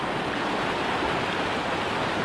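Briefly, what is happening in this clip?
Steady rush of fast-flowing water, a continuous even roar with no separate splashes or events.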